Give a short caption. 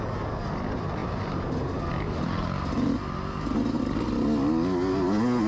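Yamaha YZ125X two-stroke dirt bike engine under hard riding, its revs climbing and dropping again and again as the throttle is worked.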